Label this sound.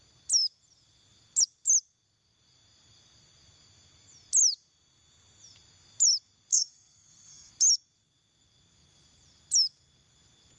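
white-eye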